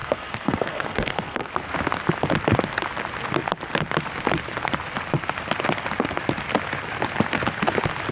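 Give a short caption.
Rain falling: many sharp raindrop ticks on a surface close to the microphone, dense and irregular.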